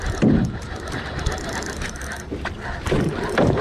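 Spinning reel being cranked steadily, its gears whirring and clicking as line is wound in with a bass on the hook. Two brief louder swishes cut in, about half a second in and near the end.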